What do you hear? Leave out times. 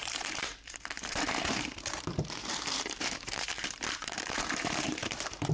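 Foil wrappers of 2020 Select Soccer trading-card packs being handled and torn open: a continuous crinkling, broken by frequent sharp crackles.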